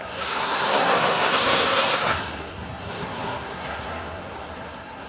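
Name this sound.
waves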